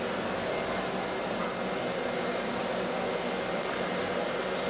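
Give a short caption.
A vacuum cleaner running steadily, a constant droning hum.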